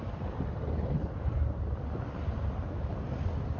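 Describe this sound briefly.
Wind buffeting a phone microphone held by a rider clinging to the back of a moving jeepney, over a steady low rumble of engine and road noise.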